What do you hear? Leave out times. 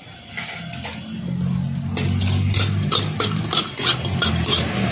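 A flat metal spatula scraping and clicking against a metal kadai, stirring bori (sun-dried lentil dumplings) frying in a little oil, over a low hum.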